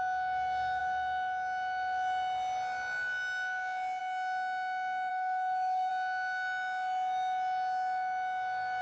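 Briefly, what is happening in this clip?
Federal Signal 2001-SRNB rotating electromechanical warning siren sounding its steady alert tone.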